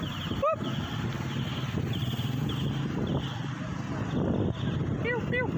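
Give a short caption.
Rushing wind and road noise from riding a bicycle along a town street among other riders and traffic.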